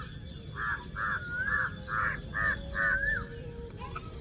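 Birds calling in the open: a run of short harsh calls, about two to three a second, with slurred whistled notes that rise and fall between them.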